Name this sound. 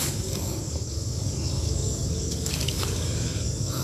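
ambience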